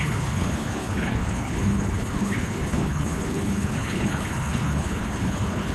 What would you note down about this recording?
Folk jam competes with sounds from soccer practice and traffic as heard from park bench.